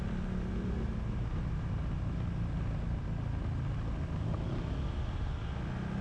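Honda ADV160 scooter's single-cylinder engine running steadily on the move, with road and wind noise; the engine note eases slightly about a second in and picks up again near the end.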